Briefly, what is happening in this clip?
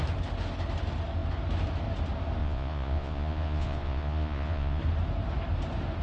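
Ride noise inside a city bus under way: a steady low rumble of the engine and tyres on the road, with occasional rattles and knocks from the body and fittings and a faint steady whine.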